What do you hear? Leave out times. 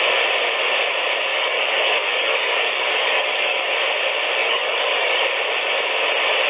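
CB radio receiver tuned to 27.185 MHz (channel 19) giving a steady hiss of static from its speaker, with no station transmitting.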